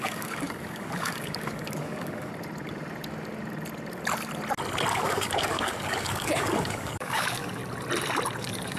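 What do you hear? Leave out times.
Paddling a small outrigger canoe: the paddle dips and splashes irregularly, with water lapping and sharp knocks against the hull.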